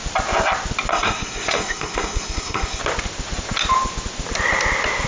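Irregular small clicks and scrapes of a screwdriver working screws into the plastic case of an Esky radio-control transmitter as it is put back together.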